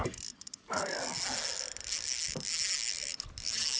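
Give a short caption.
Fishing reel being cranked steadily, its gears whirring and clicking as the lure is retrieved.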